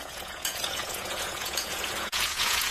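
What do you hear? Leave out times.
Battered cauliflower and mushroom pieces deep frying in hot coconut oil.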